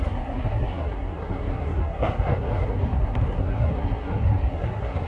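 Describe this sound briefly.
Class 661 diesel-electric locomotive approaching with a freight train, heard as a low, distant rumble from its two-stroke diesel engine that grows slowly louder.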